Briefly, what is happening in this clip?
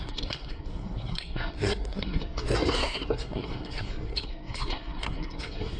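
Close-miked eating of spicy braised pork elbow: wet biting, chewing and lip-smacking with many sharp sticky mouth clicks, and a few louder, longer bites.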